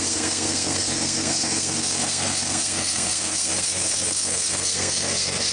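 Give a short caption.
Tractor engine driving a Bhagta multicrop thresher, running steadily as crop plants are fed in, a continuous hum with a hiss of chaff being blown out.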